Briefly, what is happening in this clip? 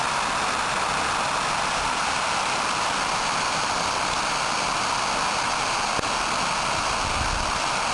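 Storm runoff overflowing a stepped masonry dam, a loud, steady rush of falling and churning water.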